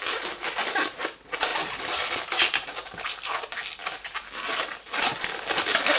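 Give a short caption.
Latex modelling balloon squeaking and creaking as it is squeezed and twisted into bubbles in the hands.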